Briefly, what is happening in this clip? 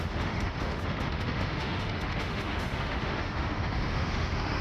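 Steady wind rush buffeting the microphone at road speed on a Bajaj Avenger motorcycle, with the bike's engine running underneath.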